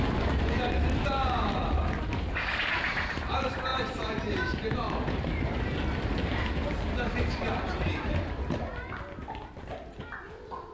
Recording of a performance for kids at the entrance hall of the concert venue Tonhalle - you are listening to a demonstration of the travel of water in cutted excerpts
soundmap d - social ambiences and topographic field recordings
10 February, 15:41